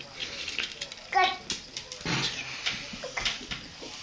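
A baby's short, high-pitched squeal about one and a half seconds in, followed by softer vocal sounds.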